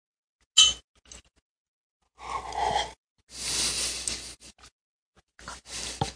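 Metal and plastic parts of a Nakamichi 480 cassette deck clinking and scraping as its tape transport is worked loose from the metal chassis by hand: one sharp clink about a second in, then three spells of rattling and scraping. Played back at double speed.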